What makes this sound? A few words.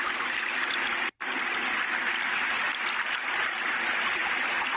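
faucet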